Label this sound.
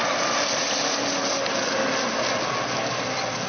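telehandler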